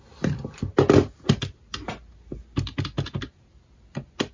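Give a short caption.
Plastic keys of a TRU RED BD-4530 desktop calculator being pressed by finger.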